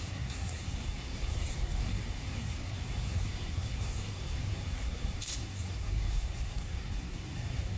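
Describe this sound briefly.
Outdoor ambience.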